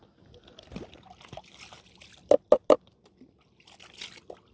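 Groundbait (chum) and water thrown from a bait container into the sea, splashing and trickling. About two and a half seconds in come three sharp knocks in quick succession.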